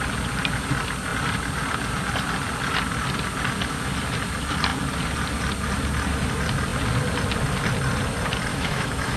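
Model railway goods wagons rolling along the track: a steady low rumble with many small irregular clicks from the wheels over the rail joints.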